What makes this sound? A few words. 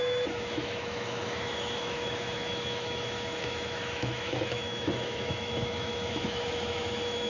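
vacuum cleaner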